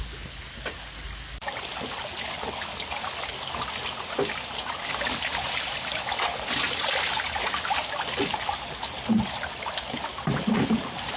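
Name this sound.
pouring water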